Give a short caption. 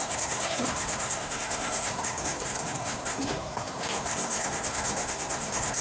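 Pastel pencil scratching across pastel mat paper in many short, quick strokes, with brief pauses between runs of strokes.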